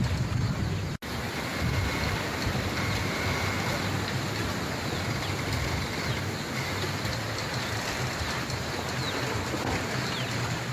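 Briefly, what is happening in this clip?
Bamboo grove rustling in a steady wind, the leaves hissing, with scattered faint ticks and brief high squeaks from the swaying stems.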